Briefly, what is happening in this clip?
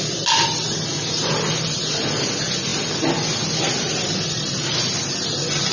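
Whole spices frying in a little hot oil in a non-stick kadai: a faint, steady sizzle, with a few light clicks as cinnamon, cardamom and cloves are dropped into the pan.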